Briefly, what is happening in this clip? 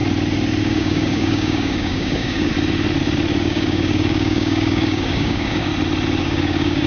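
Motorcycle engine running steadily at low road speed.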